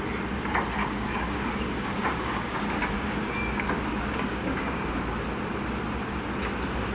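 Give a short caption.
Diesel dump truck engine running steadily while the truck tips its load of dirt.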